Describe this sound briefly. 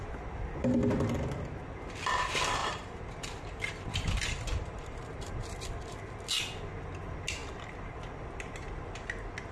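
Toy plastic fruit pieces handled: scattered clicks and knocks of hard plastic, with several short ripping rasps as velcro-joined fruit halves are pulled apart.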